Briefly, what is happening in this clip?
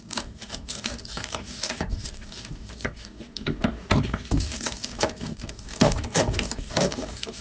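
Tongue-and-groove pliers gripping and yanking at copper windings in an electric motor's steel stator clamped in a vise: irregular metal clicks, scrapes and tugs.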